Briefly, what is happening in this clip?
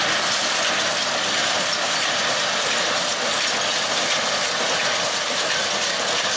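Massey Ferguson 6190 tractor engine running under load while a Welger AP830 small square baler works, its pick-up and plunger mechanism running with a steady mechanical noise.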